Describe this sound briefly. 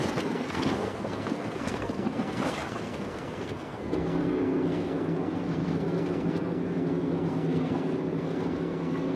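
Wind buffeting the microphone over an open-water background, with uneven gusts.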